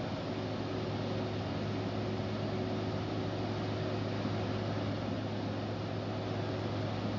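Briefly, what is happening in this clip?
Very large concrete floor grinder at work: its onboard diesel engine and its rotating grinding heads on wet concrete, together with the diesel of the CAT 299D track loader moving it, make one steady, loud mechanical drone.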